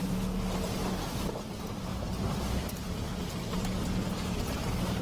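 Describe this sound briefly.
Hyundai Porter II 4WD truck's diesel engine running at a steady low speed, with a constant hum, as it drives along a gravel forest road; tyres crunch and ping on loose stones throughout.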